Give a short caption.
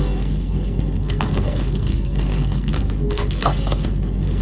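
Plastic bubble wrap crinkling and rustling as it is handled and pulled off a cardboard box.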